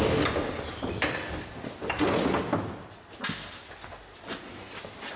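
Knocks and clanks of a metal bus bonnet panel being unfastened and lifted off, with several sharp knocks in the first three and a half seconds and quieter handling after.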